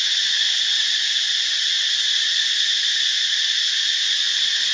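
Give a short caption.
Steady, high-pitched insect chorus.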